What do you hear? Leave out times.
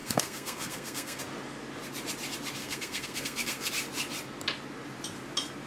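Flat bristle brush scraping oil paint across a stretched canvas in quick repeated strokes, a dry rubbing sound.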